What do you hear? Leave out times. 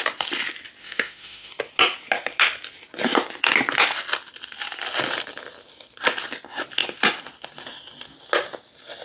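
Glued leather skin of a Polaroid SX-70 being peeled from its thin aluminium backing: the adhesive crackles and tears in irregular bursts of clicks and rasps, with a few short pauses.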